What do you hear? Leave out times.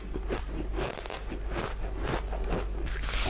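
Compacted shaved ice being bitten and chewed close to the microphone.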